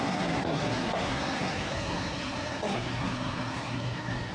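Three sharp knocks or clacks in a small shop: one under a second in, one shortly after, one near three seconds in. They sound over a steady hum and background noise.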